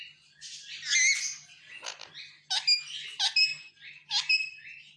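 Rose-ringed parakeet chattering softly in high notes, then giving a series of sharp, shrill squawks about two a second through the second half.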